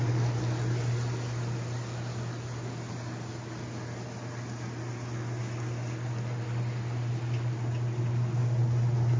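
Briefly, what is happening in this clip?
Champion UH200B commercial undercounter dishwasher running its cycle: a steady low pump hum with water spraying inside the closed cabinet.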